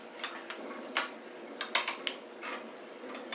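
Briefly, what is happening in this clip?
Light, irregular clicks and taps of a metal combination square and pencil knocking against wooden boards on a workbench while drill-hole positions are marked out.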